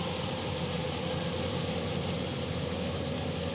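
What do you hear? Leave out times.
Kubota DC-105X combine harvester's diesel engine running steadily under load while it harvests rice, growing a little fainter as the machine moves away.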